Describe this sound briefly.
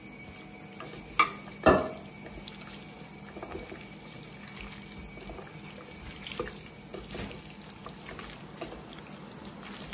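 Hands squishing and turning raw chicken pieces through a thick kebab masala in a bowl, giving wet squelching with scattered knocks.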